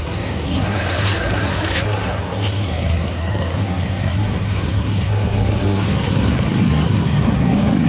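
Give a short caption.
Backpack brush cutters with small petrol engines running steadily at cutting speed while mowing grass.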